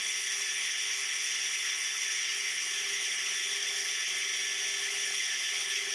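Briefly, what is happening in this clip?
Milling machine starting in a couple of short bursts.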